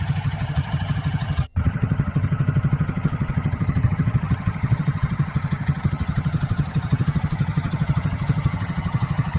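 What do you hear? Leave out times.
TVS Apache RTR 200's single-cylinder engine idling steadily in neutral, without revving.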